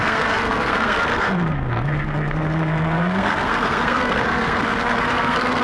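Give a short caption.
Petrol RC car's small two-stroke engine running at high revs, heard close up from on board.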